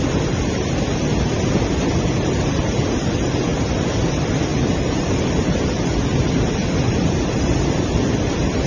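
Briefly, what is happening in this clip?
Steady rushing of river water spilling over a low concrete weir, an even noise with no breaks.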